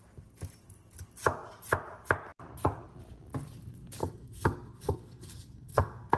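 Knife chopping watermelon into small pieces: about fourteen sharp knocks at an uneven pace, roughly two a second.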